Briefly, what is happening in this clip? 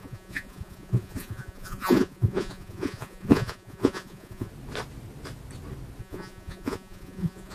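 Crunching and chewing of crisp dried fruit and vegetable chips: sharp crackling crunches coming in dense runs a few times, with sparser chewing between.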